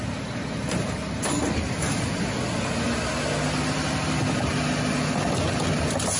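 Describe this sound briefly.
Rear-loader garbage truck running at the kerb.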